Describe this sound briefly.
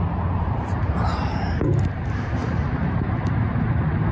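Steady low rumble of road traffic outdoors.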